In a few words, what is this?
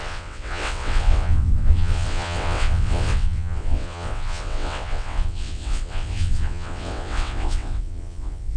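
water splashing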